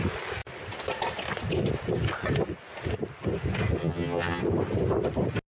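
Wind buffeting the microphone: an uneven low rumble that swells and dips, with scattered small clicks.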